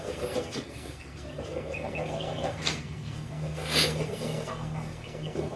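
Chickens clucking softly, over a steady low hum, with a couple of sharp clicks around the middle.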